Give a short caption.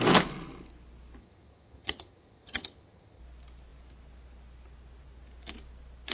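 Friden STW10 electric mechanical calculator: scattered clicks of digit keys being set on its full keyboard.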